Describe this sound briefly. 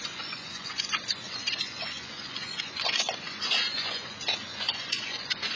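Raccoons crunching dry food and pawing it about in a metal tray: irregular crisp clicks and crackles.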